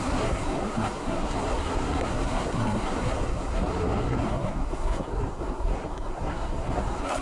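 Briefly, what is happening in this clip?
Motorcycle engine running under way at low speed on a gravel track, its note rising and falling with the throttle, with steady wind rumble on the microphone.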